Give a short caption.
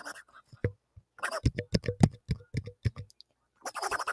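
A person making silly noises with the voice and mouth.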